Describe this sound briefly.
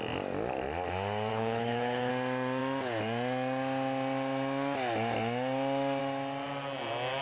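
New West 070 chainsaw, a large two-stroke, running at high speed while cutting through a log.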